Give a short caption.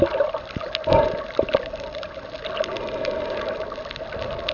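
Underwater sound heard through a camera housing.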